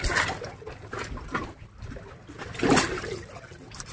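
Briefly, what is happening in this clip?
Water trickling and splashing, with scattered light knocks.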